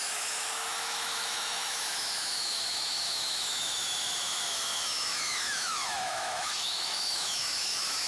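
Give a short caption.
Chicago Electric 4.5-inch angle grinder running at full speed and grinding steel, with sparks flying.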